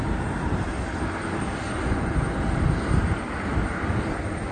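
Two McDonnell Douglas F-15C Eagles approaching in formation, their jet engines heard from a distance as a steady low rumble.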